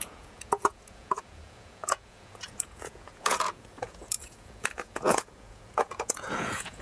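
Cooked rice being tipped out of thin plastic containers into a stainless-steel mixing bowl: scattered sharp clicks and knocks of the plastic, with crackling rustles of the plastic being squeezed, at the start, about three and five seconds in, and near the end.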